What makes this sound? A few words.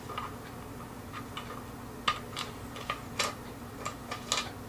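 furniture hardware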